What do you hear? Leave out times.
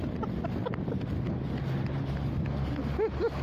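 Wind and a steady low rumble of movement along a street.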